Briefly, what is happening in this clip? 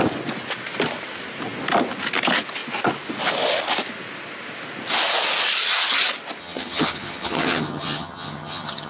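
A hand rubbing and scraping over gritty, sandy brickwork and bitumen roofing felt, with scattered short clicks and knocks.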